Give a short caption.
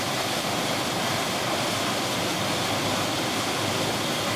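Steady rushing noise of a tropical storm over rough sea, unbroken and even throughout.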